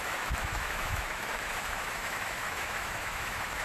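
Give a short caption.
Steady rain falling, an even hiss.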